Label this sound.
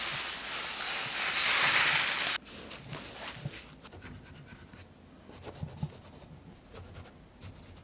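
sawdust rustling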